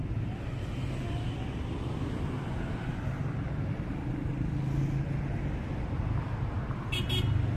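Busy street traffic with engines running steadily and a short, high-pitched vehicle horn toot about seven seconds in.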